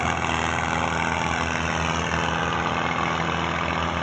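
Belarus 510 tractor's diesel engine running steadily under load as it pulls a fully loaded sugarcane trolley, with an even, unchanging engine beat.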